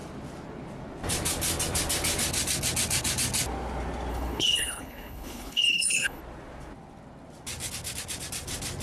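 Small mesh strainer being shaken and tapped to sift dry enamel powder, a fast rhythmic rasping of about ten strokes a second, in two spells. Between the spells come a few short high squeaks.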